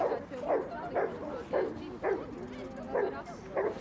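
A small dog, a Jack Russell terrier, barking over and over in short yaps at about two a second while it runs an agility course.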